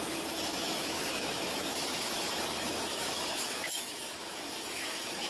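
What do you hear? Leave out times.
Nail and screw weighing-and-bagging line running.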